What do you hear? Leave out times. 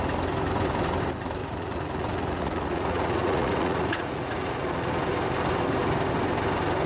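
Fordson New Performance Super Major's four-cylinder diesel engine running steadily while the tractor ploughs, heard close up from the tractor.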